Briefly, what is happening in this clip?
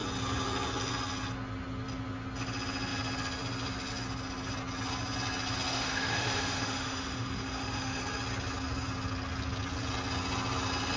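Wood lathe running with a gouge taking a light shear cut on the outside of a natural-edge bowl: a steady motor hum under the hiss of the cut, with a high-pitched whine, the sign that the cut is leaving little grooves and high points instead of smoothing.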